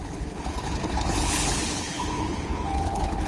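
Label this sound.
diesel locomotive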